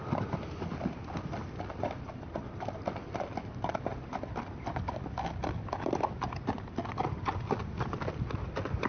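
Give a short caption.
Hoofbeats of a ridden buckskin gelding clip-clopping on a gravel and dirt road.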